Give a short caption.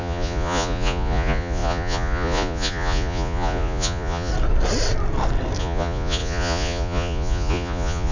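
Close-up mouth sounds of a person eating by hand: biting and chewing crisp fried pakoras.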